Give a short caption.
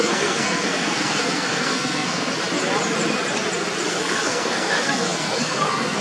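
Outdoor ambience.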